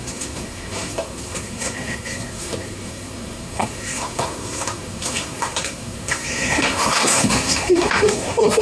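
Kittens leaping up a wallpapered wall, their claws scratching and tapping at it in scattered short scrapes and clicks, with a louder scrabbling burst about seven seconds in. A few short vocal sounds follow near the end.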